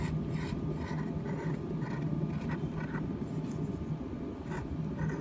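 Pencil scratching faintly on paper in short, irregular strokes while a line is drawn, over a low steady hum.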